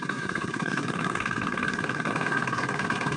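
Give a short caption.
Single-axle walking tractor's engine running with a rapid, even chug as it drives along pulling a trailer.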